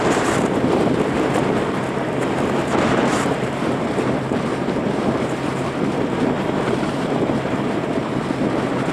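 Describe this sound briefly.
Wind rushing over the microphone of a camera on a moving motorbike.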